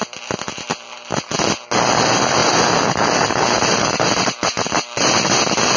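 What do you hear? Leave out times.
High-voltage arcing from a neon sign transformer, crackling in loud bursts.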